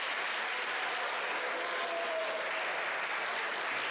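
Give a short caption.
A large audience applauding, steady clapping from many hands.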